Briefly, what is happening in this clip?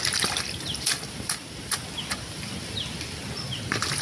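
Hands swishing and squeezing pumpkin leaves in a plastic basin of water.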